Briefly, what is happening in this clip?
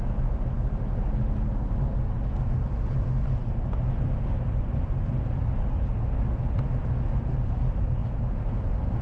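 Kanazawa Seaside Line rubber-tyred automated train running along its concrete guideway, heard from inside the car as a steady low running noise.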